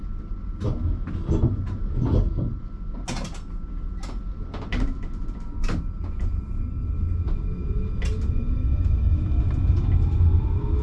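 A RandstadRail light-rail tram running with a steady low rumble and several irregular sharp clacks. From about eight and a half seconds in, a rising whine of the traction motors sets in as the tram accelerates, and the sound grows louder.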